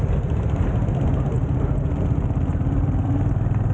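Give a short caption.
Royal Enfield Hunter 350's single-cylinder engine running steadily under way, an even low beat, at low riding speed.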